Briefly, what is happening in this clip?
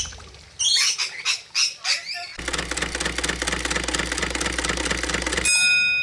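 A flock of rainbow lorikeets screeching in rapid, overlapping bursts.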